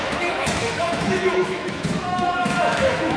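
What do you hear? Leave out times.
A group of students talking and calling out at once in a sports hall, with scattered short knocks and thumps on the hall floor from feet and the large exercise balls they are dodging.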